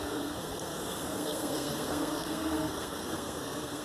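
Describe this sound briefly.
A flying insect buzzing in a low, wavering hum over steady outdoor hiss.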